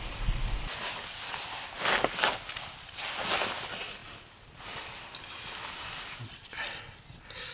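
A low rumble for about a second and a half, then a small wood campfire burning, with a soft hiss and a few brief rustles and crackles.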